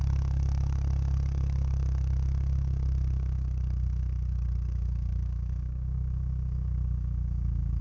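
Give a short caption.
Exhaust of a 2012 BMW 320i F30's turbocharged four-cylinder, stage 1 tuned and fitted with a smaller muffler, heard at the tailpipe.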